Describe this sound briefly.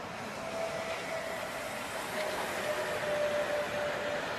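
Electric train approaching along the line, its rolling noise growing steadily louder, with a thin whine that drifts slightly lower in pitch.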